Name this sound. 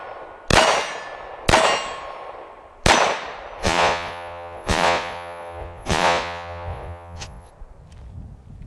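pistol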